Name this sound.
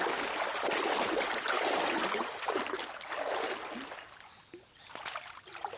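wading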